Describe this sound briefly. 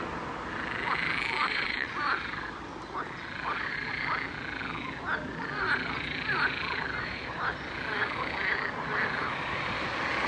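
Breeding chorus of pond frogs, many croaking and calling at once in a dense, overlapping din.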